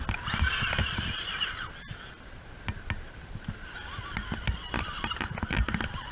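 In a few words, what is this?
RC car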